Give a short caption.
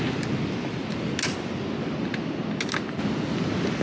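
SsangYong G4 Rexton rear door being handled and shut.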